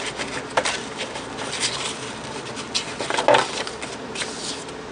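Paper pages of a disc-bound planner being handled and flipped: light paper rustling with scattered clicks and taps, a sharper tap about three and a half seconds in.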